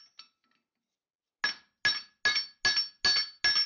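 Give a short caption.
Blacksmith's hand hammer striking a red-hot steel bar on an anvil, in runs of evenly spaced blows, each with a short metallic ring.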